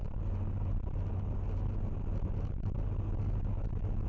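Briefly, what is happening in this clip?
Steady road, tyre and engine noise inside a car cruising at speed, heard through a dashcam microphone, with a deep rumble.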